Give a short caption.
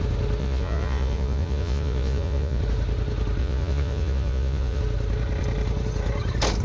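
Polaris RZR side-by-side's engine idling steadily, heard from inside the open cab.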